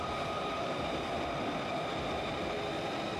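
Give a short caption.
F-35A's F135 turbofan running on the ground at idle.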